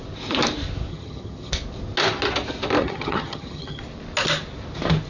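Sharp clicks and knocks of a hand unplugging an ifi iDefender 3.0 USB ground loop isolator dongle from a computer's USB port: about seven of them scattered over a few seconds, the loudest about halfway through.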